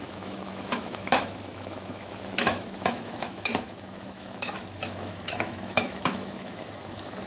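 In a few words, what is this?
stirring pot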